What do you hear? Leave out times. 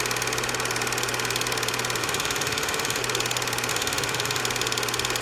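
Cine film projector running.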